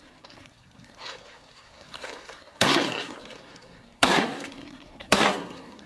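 Three shotgun shots in quick succession, the second about a second and a half after the first and the third about a second later, each fading out in a short echo.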